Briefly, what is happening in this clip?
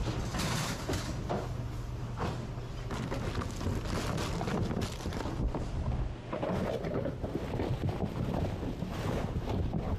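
Handling and rummaging through a bin of packaged goods: plastic bags and packaging rustling and cardboard boxes shuffled about, with several sharp knocks and clatters as items are moved. A shopping cart is rattled along as it is pushed.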